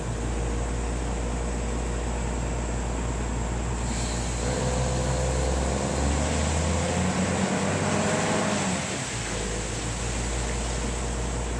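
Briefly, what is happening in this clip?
Truck-mounted borewell drilling rig running while drilling an ODEX tube well, its engine and drilling machinery making a steady loud drone. The engine's note shifts in pitch and load several times.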